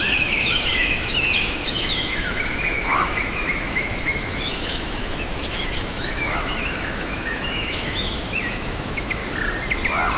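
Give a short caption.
Several birds singing: a dense, continuous tangle of quick high chirps and trills, with now and then a lower note sliding downward, over a faint steady outdoor hiss.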